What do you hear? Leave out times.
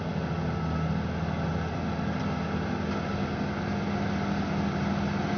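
Agriunion rice combine harvester running steadily at work.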